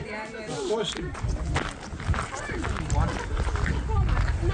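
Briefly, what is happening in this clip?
Indistinct voices of people talking in the background.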